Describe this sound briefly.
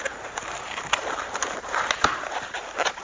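Long latex modelling balloon being worked into loop twists by hand: a run of short rubbery squeaks and creaks as the latex rubs and twists.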